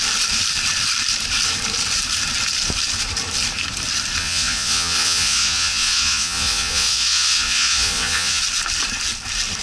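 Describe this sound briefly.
Mountain bike tyres rolling over a trail thickly carpeted with dry fallen leaves, giving a steady crunching and crackling of leaves under the wheels.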